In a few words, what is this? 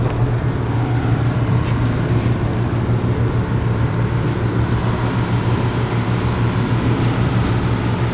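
ferry engine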